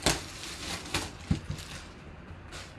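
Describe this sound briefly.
Hands cutting open and handling a cardboard collectibles box.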